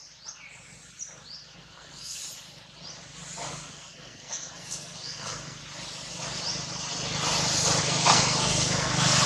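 Small birds chirping in quick, high, falling calls, then a motor vehicle going past: a low engine hum and road noise build up to the loudest point near the end.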